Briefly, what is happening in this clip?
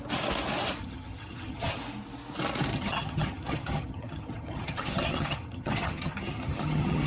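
Rustling and crinkling of plastic bags, bubble wrap and packing fluff being pulled out of a foam shipping box.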